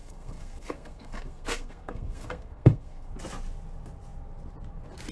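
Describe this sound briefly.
Sealed trading card boxes being handled and set down on a table: scattered taps and knocks.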